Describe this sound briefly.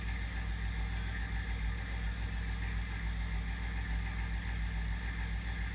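Ultra4 buggy's cammed 6.0-litre LQ9 V8, breathing through a single 3-inch DynoMax Race Bullet exhaust, running just after its first-ever start.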